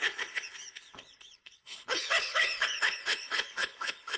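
High-pitched, rapid giggling laughter, a run of quick 'ha-ha' pulses that thins out briefly about half a second in and then picks up again.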